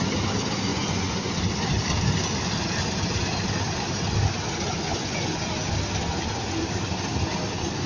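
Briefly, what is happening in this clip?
Combine harvester running steadily while it cuts and threshes a dry standing crop, its diesel engine and machinery making a continuous mechanical din.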